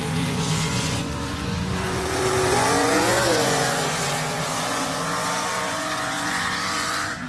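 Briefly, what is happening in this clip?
Mud drag racing trucks running at high revs down a dirt track.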